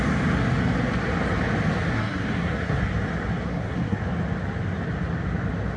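Steady low rumbling background noise with no distinct events, easing slightly in level.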